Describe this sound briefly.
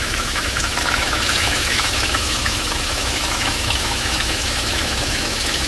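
Flour-dredged turkey pieces deep-frying in hot oil in a cast-iron skillet: a steady sizzling hiss with scattered small crackles.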